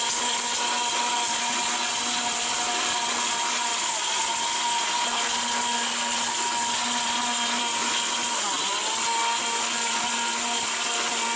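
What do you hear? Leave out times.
ORPAT mixer grinder's motor running at full speed, its stainless steel jar grinding a dry ingredient into powder.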